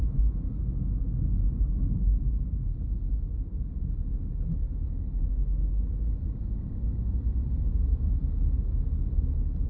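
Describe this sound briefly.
Steady low rumble of a car on the move: road and engine noise.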